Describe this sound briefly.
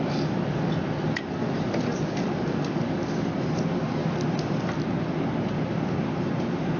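Steady low running rumble of an N700-series Tokaido Shinkansen car, heard from inside the passenger cabin while the train is moving.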